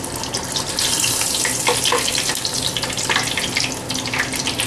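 Breaded sausage croquettes deep-frying in a small pot of hot oil: a steady sizzle with scattered crackles and pops, near the end of frying as they turn golden.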